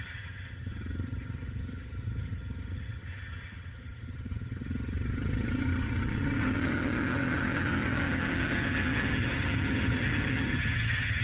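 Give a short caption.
Single-cylinder ATV engine running on a rough trail.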